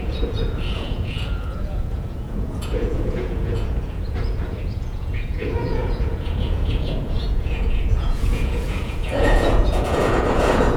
samochodzy przejeżdzają mostem, warsztaty z Jackiem Szczepankiem